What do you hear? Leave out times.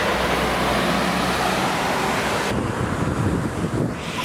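A truck driving along a water-covered road.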